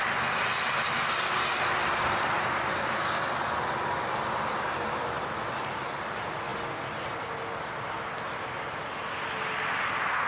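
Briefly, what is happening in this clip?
Road traffic from a nearby multi-lane highway.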